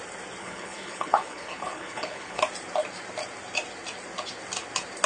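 Small irregular clicks and taps as thick ground paste is scraped out of a plastic container into a pan of chicken curry, starting about a second in at roughly two or three a second, over a faint steady hiss.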